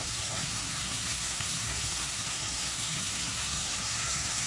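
Quail-egg masala gravy sizzling steadily in the wok: an even hiss with a low rumble underneath, cutting off suddenly near the end.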